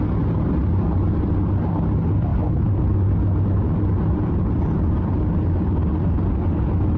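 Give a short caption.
Steady low road and tyre rumble of a car cruising at highway speed. The noise holds level throughout, with no change in engine note.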